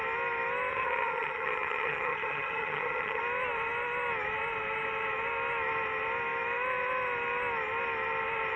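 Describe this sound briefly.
DJI FPV drone's motors and propellers whining steadily in flight, the pitch wobbling slightly up and down with small throttle changes.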